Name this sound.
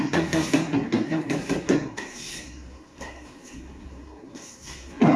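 floor knocking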